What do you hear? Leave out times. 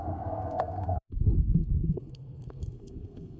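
Sound recorded underwater while snorkeling.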